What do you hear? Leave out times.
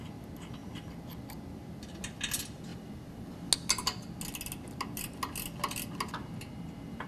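Light metallic clicks and ticks as the 10 mm bolts holding a Jeep JK's vacuum pump are taken out and the pump is handled.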